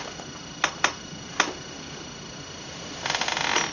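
Marker pen on a whiteboard: a few sharp taps in the first two seconds, then a short scratchy writing stroke near the end.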